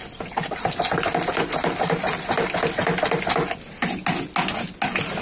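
A spoon stirring and scraping a thick yogurt, flour and egg mixture, thinned with soup broth, in a plastic bowl: quick, irregular clicks and scrapes several times a second.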